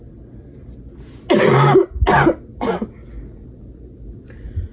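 A woman coughing three times in quick succession, each cough shorter and weaker than the one before.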